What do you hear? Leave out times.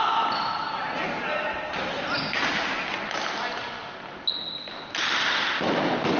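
Ball hockey in a gym: sticks clacking on the ball and the hard floor, echoing in the hall, with players shouting.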